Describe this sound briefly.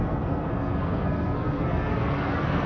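Inland motor cargo ship's diesel engine droning steadily across the water, a constant low hum with a rushing noise that swells a few times.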